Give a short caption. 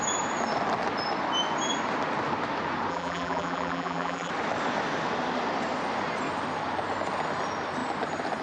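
Steady road and traffic noise from a car driving through city streets.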